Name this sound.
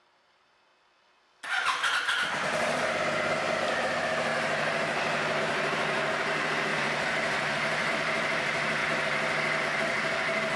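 motorcycle engine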